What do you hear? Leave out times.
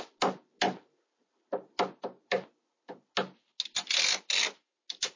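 Small magnetic balls clicking sharply as they snap together, in irregular single clicks.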